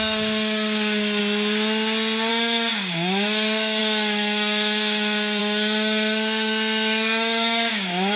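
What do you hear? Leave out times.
Stihl MS 250 two-stroke chainsaw running at full throttle on a felling cut through a sengon trunk, its pitch sagging briefly each time the chain bites under load.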